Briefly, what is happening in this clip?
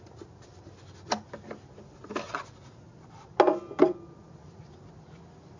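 Clicks and knocks of the air cleaner cover being unfastened and lifted off a riding mower's engine.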